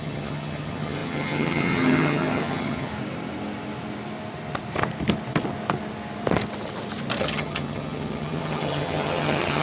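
A motor vehicle's engine running steadily, growing louder about a second in and again near the end, with a cluster of sharp clicks and knocks in the middle.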